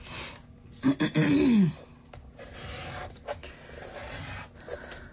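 Scoring stylus dragged along a groove of a We R score board, pressing a score line into kraft cardstock: a steady scratchy rubbing from about two seconds in. A brief vocal sound about a second in.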